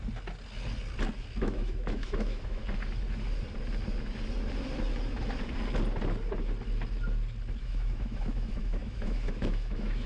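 Mountain bike riding down a rough trail: a steady low rumble of wind on the microphone, with repeated clatter and knocks from the bike over bumps and rocks.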